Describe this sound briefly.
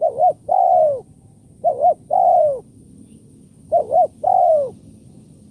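Spotted dove cooing.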